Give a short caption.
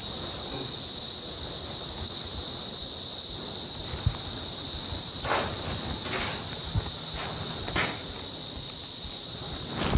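A steady, high-pitched insect chorus, with a few soft knocks or footsteps now and then.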